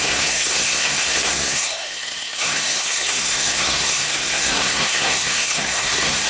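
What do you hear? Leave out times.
Half-inch bowl gouge cutting into a spinning, out-of-round blank of wood and acrylic resin on a lathe: a loud, continuous scraping hiss as the blank is roughed round.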